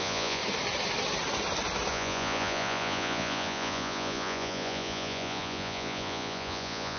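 Small waterfall pouring between granite boulders into a mountain creek: a steady rushing splash of water, easing slightly as it goes.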